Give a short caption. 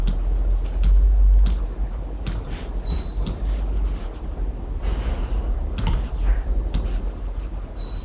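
Computer mouse clicking at irregular intervals over a low hum.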